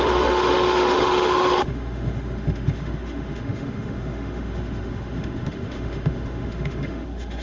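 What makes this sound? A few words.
fume extractor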